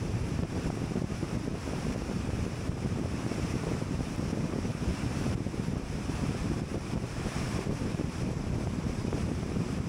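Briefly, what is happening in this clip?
Steady wind buffeting the microphone, over the rumble of a vehicle moving at highway speed.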